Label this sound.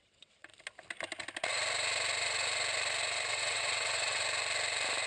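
airsoft gun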